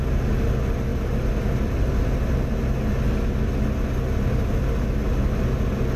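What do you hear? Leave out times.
Mobile crane's diesel engine running under load.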